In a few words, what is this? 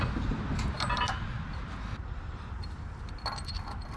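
bolts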